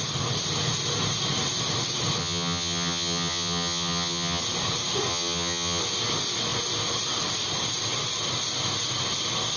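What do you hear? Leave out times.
A 42-inch vertical wood-cutting band saw running free with no cut, its big wheels and blade spinning: a steady, unchanging hiss.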